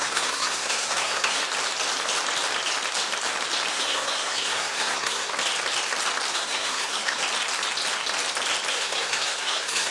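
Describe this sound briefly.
Audience applauding.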